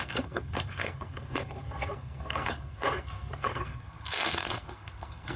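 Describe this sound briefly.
Handling noises while setting up equipment: scattered clicks, knocks and rustling.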